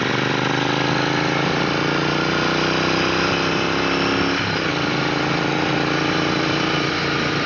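Royal Enfield Interceptor 650 motorcycle's 648 cc parallel-twin engine running under way. Its note drops sharply twice, just after the start and again about four and a half seconds in, as at gear changes.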